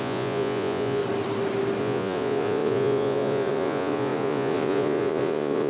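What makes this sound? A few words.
boat engine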